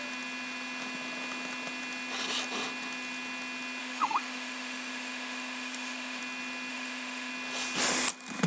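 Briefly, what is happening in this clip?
Steady low electrical hum.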